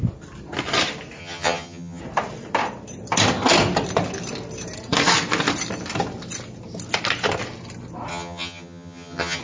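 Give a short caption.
Irregular jangling, rustling and clicking of handled belongings close to a phone microphone, with a few louder knocks.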